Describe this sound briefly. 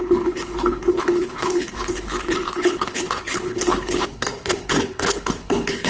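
Metal spoon scraping and tapping inside a steel mesh strainer in quick strokes, pressing tamarind and plum pulp through to strain the sharbat.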